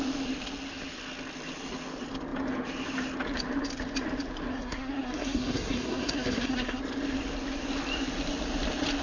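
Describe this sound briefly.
Mountain bike rolling fast down a dirt singletrack strewn with dry leaves.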